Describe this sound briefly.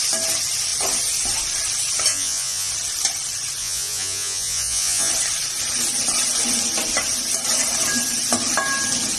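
Okra pieces sizzling in oil in a metal kadai, stirred with a perforated steel ladle that clicks and scrapes against the pan.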